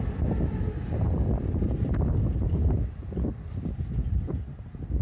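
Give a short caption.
NJ Transit Multilevel passenger cars rolling slowly past close by: a steady rumble of wheels on rail with repeated clicks as the wheels cross rail joints.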